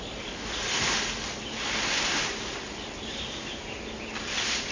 鶴岡村, Rueisuei Township - in the Park
Birdsong, Traffic Sound, in the Park
Zoom H2n MS+ XY
Rueisuei Township, Hualien County, Taiwan, 8 October 2014, ~16:00